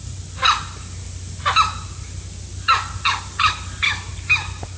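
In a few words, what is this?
bird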